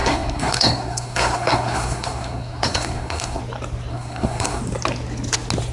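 Scattered soft clicks, scuffs and crunches at irregular moments as a horned goat nuzzles and mouths right at the phone, with steps on frozen, straw-strewn ground.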